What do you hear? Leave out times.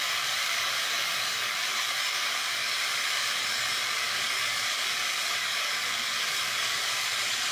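Steady hiss of a handheld butane micro torch flame heating a brass ferrule on a speaker binding post to flow solder into it.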